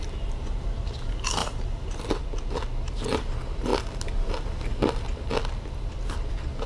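Close-miked crunchy chewing: crisp fried dried fish being bitten and chewed, with sharp crunches about twice a second.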